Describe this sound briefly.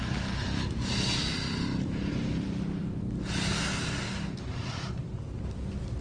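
Heavy, ragged breathing.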